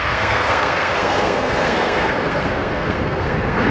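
Airbus A350-1000's twin Rolls-Royce Trent XWB-97 turbofans running at takeoff thrust: a loud, steady jet noise.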